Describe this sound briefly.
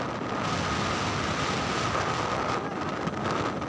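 Heavy wind buffeting the phone's microphone on a motorcycle riding at speed, with the bike's engine running underneath and a steady high-pitched tone throughout.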